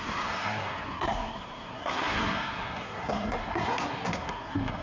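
Ice hockey rink sounds at the players' bench: a steady hiss of skating with about five sharp knocks of sticks and pucks against the boards.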